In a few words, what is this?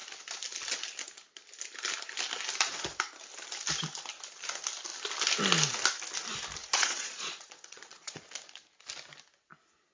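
food packaging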